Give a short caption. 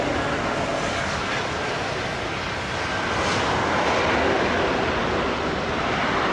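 Airliner passing close by.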